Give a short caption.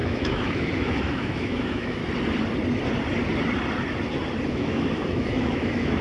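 Intermodal freight train's pocket wagons, loaded with semi-trailers, rolling past at speed: a steady rumble and clatter of steel wheels on rail.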